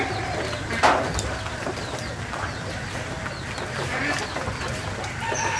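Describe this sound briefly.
Chickens clucking.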